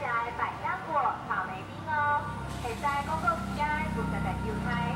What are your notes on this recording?
The sale of ice cream, Zoom H4n